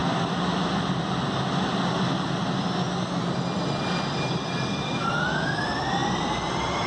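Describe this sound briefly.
Muni Metro light rail train in an underground station: a steady rumble and hum.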